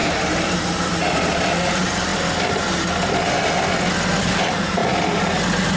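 Jeep YJ Wrangler's engine running at low revs as the truck crawls over rough ground, its note rising and falling slightly. A brief knock comes about four and a half seconds in.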